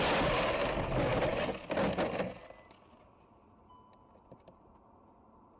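Car crash heard from inside the cabin: loud crashing and scraping with several sharp cracks as the car hits and slides, dying away about two seconds in to a faint hiss.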